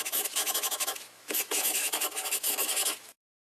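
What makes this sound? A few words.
marker pen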